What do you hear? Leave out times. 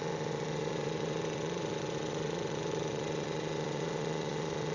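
Tanabe H-373 marine main air compressor, a water-cooled reciprocating piston compressor, running steadily under oil pressure with an even mechanical hum.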